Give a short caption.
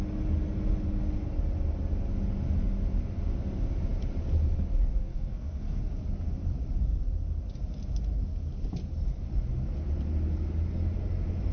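Steady low rumble of a car driving along a street: engine and road noise, with a faint engine hum.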